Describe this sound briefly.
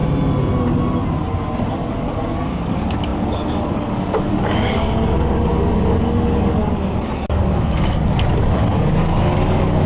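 Fendt 828 Vario tractor's six-cylinder diesel heard from inside the cab, working under load while pulling a compost spreader.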